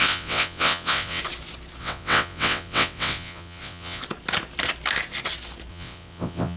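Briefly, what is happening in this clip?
A tarot deck being shuffled by hand.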